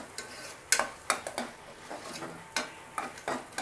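Steel spoon stirring masala in an aluminium pressure cooker, striking the pot's side in sharp irregular clinks about twice a second, over a light sizzle of frying in oil.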